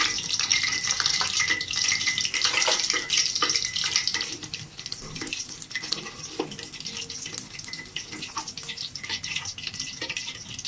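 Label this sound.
frying oil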